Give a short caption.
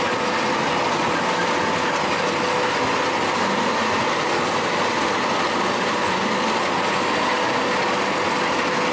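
John Deere 7530 tractor's six-cylinder diesel running steadily under load as it pulls a Claas Quadrant 2100 square baler, the baler's drive and pickup running with it in one continuous mechanical din with a steady hum.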